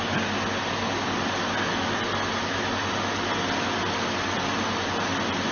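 Steady mechanical drone of running machinery with a low hum underneath, unchanging throughout.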